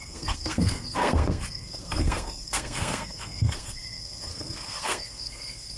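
Steady chorus of night insects, crickets among them, with several knocks and rustling thuds of people moving and handling things close by, the loudest about one and a half and three and a half seconds in.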